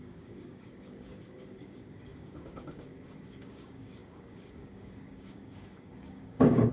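Bristles of a wide paintbrush brushing a wet finish across a wooden tabletop: soft scratchy rubbing strokes. A loud dull thump comes near the end.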